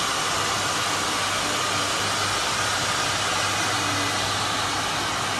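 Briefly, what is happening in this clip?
Multi-spindle CNC wood router cutting a wooden door panel: the spindles and machine run with a loud, steady rushing noise and a few faint steady tones.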